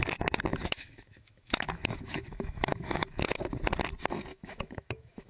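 Dry grass and dead weed stalks crackling and scraping against the camera as the wearer pushes through standing brush, with footsteps in it. The crackling is dense and uneven, eases briefly about half a second in, and fades near the end.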